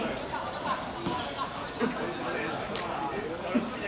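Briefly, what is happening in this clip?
A football being kicked on artificial turf.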